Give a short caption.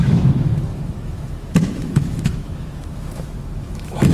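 Sharp slaps and dull thumps of two karateka's arms and bodies meeting in a partner drill, with a reverberant tail.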